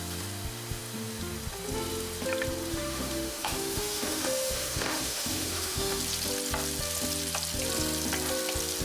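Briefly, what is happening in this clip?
Garlic, ginger and chopped onion sizzling in hot oil in a non-stick pot, stirred with a wooden spoon that scrapes and taps now and then.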